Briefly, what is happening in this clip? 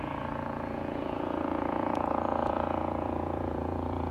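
Police Scotland helicopter, a Eurocopter EC135, flying overhead: a steady low rotor thrum with engine noise, growing steadily louder as it nears.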